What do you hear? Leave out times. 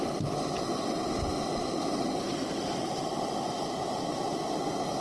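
Steady background noise, even and without a pitch.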